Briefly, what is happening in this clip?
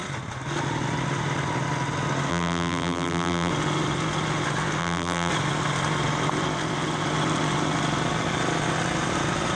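Engine of a moving vehicle running steadily on a rough mountain road.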